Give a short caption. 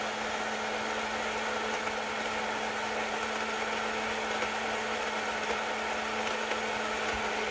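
Cornell personal blender running, its motor blending honeydew, oats, dates and milk into a thick drink.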